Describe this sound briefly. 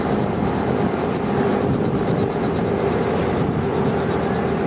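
Robinson R44 Raven II helicopter.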